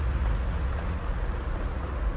under viadukt Vodole, Slovenia - cicada with traffic noise